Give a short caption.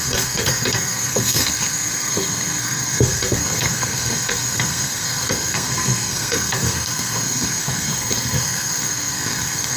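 Wooden spoon stirring thick barley-flour porridge in a stainless steel pan, with many small clicks and scrapes of the spoon against the pan over a steady hiss.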